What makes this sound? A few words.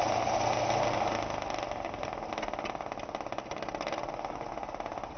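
tractor engine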